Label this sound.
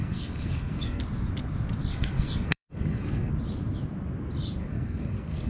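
bird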